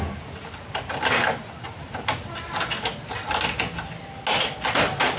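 Irregular sharp clicks and taps, with one loud click about four and a half seconds in and a quick run of clicks just after it.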